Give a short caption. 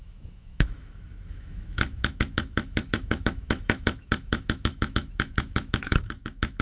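Aerial fireworks going off.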